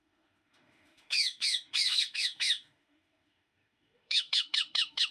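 Baby Indian ringneck parakeet calling: two quick runs of about six short calls each. The first run begins a little under one and a half seconds in, and the second comes near the end.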